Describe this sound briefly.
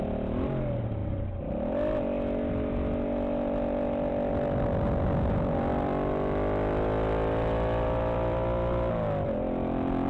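Motorcycle engine heard from on board, loud, its pitch repeatedly climbing under acceleration and falling back between climbs.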